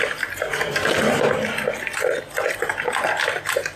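Metal spoon stirring a thin, oily spice marinade in a plastic mixing bowl, with quick, irregular scrapes and clicks against the bowl and wet squishing.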